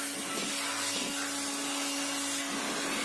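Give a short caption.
Handheld electric air blower switching on.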